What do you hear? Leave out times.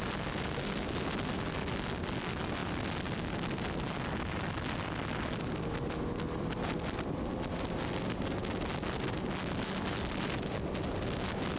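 Heavy wind noise on the microphone while riding a Kawasaki Ninja ZX-10R, with the bike's inline-four engine running faintly underneath at a steady cruise, its pitch creeping up a few times.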